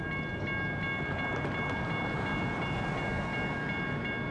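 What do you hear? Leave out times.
Railroad crossing bells ringing on and on while a light rail train rumbles on the tracks.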